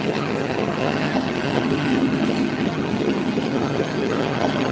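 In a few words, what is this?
train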